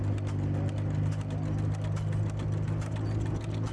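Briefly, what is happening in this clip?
Antique stationary flywheel engine running a water pump, with water gushing out against a splash board into a tub.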